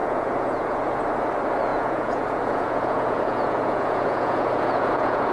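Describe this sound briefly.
Diesel locomotive hauling a freight train approaching, its engine running steadily with a low hum and growing gradually louder.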